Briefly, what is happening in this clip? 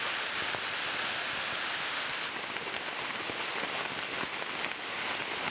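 Rain falling.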